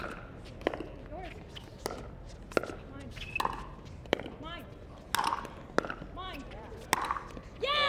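A pickleball rally: paddles striking the plastic ball in sharp pops, about one every second, with faint voices between the shots.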